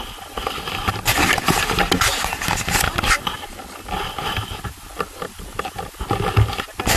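Handling noise from an action camera held in the hand: fingers rubbing and scraping on the camera and its grip, with a few sharp clicks, the loudest two about one and a half seconds in, half a second apart.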